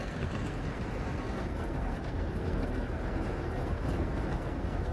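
Land Rover Defender driving along a dirt track: a steady low rumble of engine and tyres.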